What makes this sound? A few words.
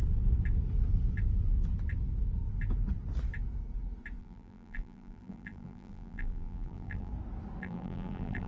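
turn signal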